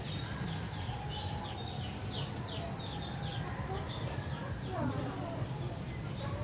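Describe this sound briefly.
Steady high-pitched insect chorus, with a few sharp clicks and a couple of dull knocks from hands handling speargun parts.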